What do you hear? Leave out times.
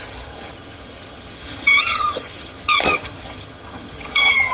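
Kittens meowing repeatedly in short, high-pitched calls, some rising and falling, others falling sharply in pitch, about seven in all.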